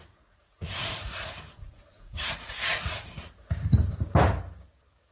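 Hands brushing chopped chocolate crumbs across a wooden chopping board and into a ceramic bowl, in three short scraping strokes, with one sharp knock of the bowl near the end.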